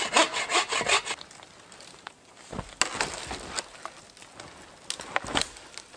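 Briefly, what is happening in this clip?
Hand saw cutting into a fallen dead hardwood log.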